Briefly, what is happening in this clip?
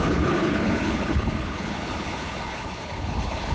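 A train approaching and running past the platform.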